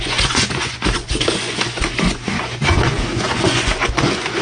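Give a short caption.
Cardboard speaker box being opened and its cardboard inner packaging slid out and handled: scraping and rustling with a few dull thumps.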